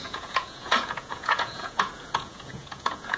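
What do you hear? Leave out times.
Plastic toy fire engine being handled: irregular clicks and ratchet-like clatter from its plastic ladder mechanism as the ladder is moved and raised.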